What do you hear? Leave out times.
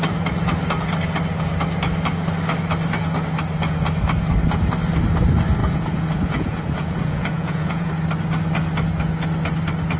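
Caterpillar D6R crawler dozer's diesel engine running steadily under load while its steel tracks clatter, as it pushes dirt with the blade. The sound swells briefly a few times.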